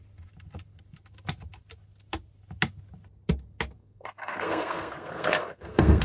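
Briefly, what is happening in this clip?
LEGO Technic plastic parts being handled and pressed together.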